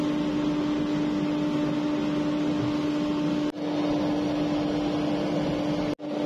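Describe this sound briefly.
Blower of an oil-fired burner heating a powder-coating curing oven, running with a steady hum over a rush of forced air and flame.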